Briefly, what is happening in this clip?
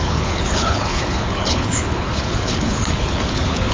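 Irish terrier puppies play-fighting.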